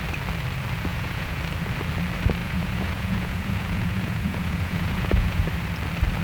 Noord West Buitensingel, Den Haag - hydrophone rec of a rain shower
Mic/Recorder: Aquarian H2A / Fostex FR-2LE